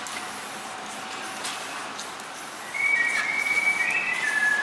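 Someone whistling a few held notes that step down in pitch, starting about three seconds in. Under it is the faint steady hiss of an aerosol spray-paint can spraying.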